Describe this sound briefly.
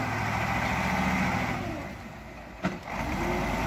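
Ural 4320 6x6 truck's diesel engine revving hard under heavy load as the log-laden truck pushes through deep mud.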